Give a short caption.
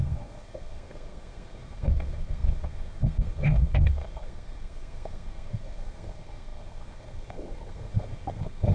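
Muffled underwater sound from a camera held just below the surface: low, uneven rumbling of moving water, broken by about six sharp clicks or knocks.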